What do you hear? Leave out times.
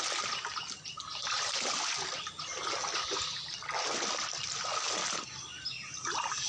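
Water splashing and sloshing in irregular bursts as a person wades and works with their hands in a shallow, weedy pond.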